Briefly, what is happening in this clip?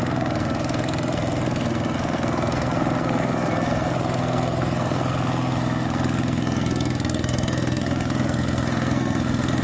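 Vikyno RV125-2 single-cylinder diesel engine on a two-wheel hand tractor, running steadily under load as its cage wheels churn through paddy-field mud.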